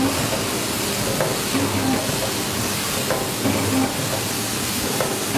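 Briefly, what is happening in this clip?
Automatic sachet packaging machines running.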